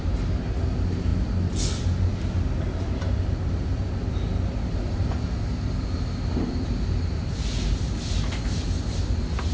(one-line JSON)
{"title": "Estr. dos Índios - Bairro do Limoeiro, Arujá - SP, 07432-575, Brasil - Paisagem Sonora para projeto interdisciplinar de captação de áudio e trilha sonora", "date": "2019-04-30 08:26:00", "description": "Áudio captado com intuito de compor um paisagem sonora de um cena sonorizada em aula.\nPor ter sido captado em Arujá uma cidade com cerca de 85.000 mil habitantes nos traz o silêncio e a calmaria de uma cidade de interior, diferente da quantidade massiva de sons presentes na cidade de São Paulo durante todo o dia, no áudio o que nós recorda que estamos em uma metrópole são os sons de aviões, e carros ao longe passando na estrada, podemos ouvir também o latido constante de um cachorro em certos momento e pessoas fazendo suas tarefas diárias.", "latitude": "-23.41", "longitude": "-46.31", "altitude": "809", "timezone": "America/Sao_Paulo"}